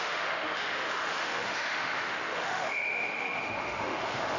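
Ice hockey play in an indoor rink: a steady rushing din of skates on ice and arena noise, with faint clacks of sticks and puck. About two-thirds of the way through, a single high steady tone sounds for about a second.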